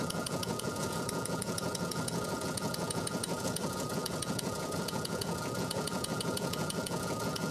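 Teletype Model 28 KSR printing received radio-teletype copy: a fast, even mechanical clatter of about six strokes a second, one stroke per character. Under it are the two steady tones of the RTTY signal (mark and space) from the receiver's speaker.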